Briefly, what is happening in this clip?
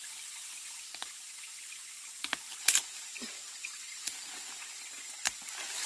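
Dry leaf litter and stalks crackling and snapping, and soil crumbling and falling, as medicinal plant roots are pulled from the ground and shaken clean of earth. The sound comes as scattered sharp crackles and snaps over a faint steady hiss.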